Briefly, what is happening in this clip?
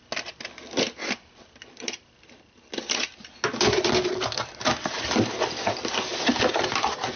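Plastic bubble-wrap packaging and a cardboard box being handled: crinkling and rustling as the box is opened and its contents unwrapped by hand.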